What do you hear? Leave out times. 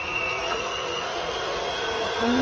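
Stand mixer running a meat grinder attachment, grinding cooked ham.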